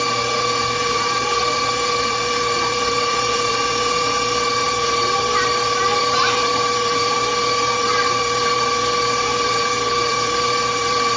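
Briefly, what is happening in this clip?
Stand mixer running steadily, its motor giving a constant whine as the wire whisk beats the batter in a stainless steel bowl.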